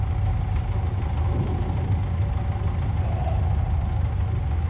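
Benelli TRK 502X's parallel-twin engine idling steadily while the motorcycle stands still.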